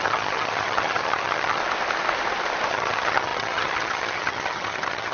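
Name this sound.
applause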